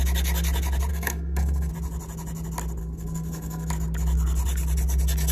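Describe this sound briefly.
Graphite pencil shading on paper: the side of the slanted lead rubbing back and forth in quick, continuous strokes, with a steady low hum underneath.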